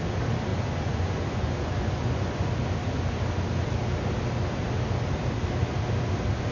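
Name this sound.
background noise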